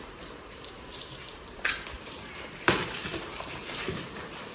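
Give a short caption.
Cardboard shipping box being cut and opened by hand: scissors snipping, and cardboard flaps and packing tape scraping and rustling, heard as a string of irregular sharp clicks and short rustles.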